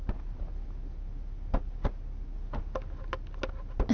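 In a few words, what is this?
bed movement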